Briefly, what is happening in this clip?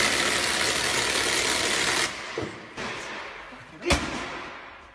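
Power drill boring into the steel top of an old safe, running steadily and loudly.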